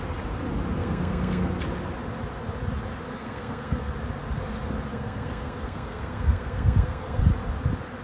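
A mass of honeybees buzzing around a hive entrance, a steady faint hum, with a few low thumps near the end.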